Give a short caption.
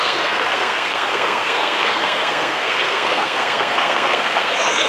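Shallow stream rushing steadily over rocks.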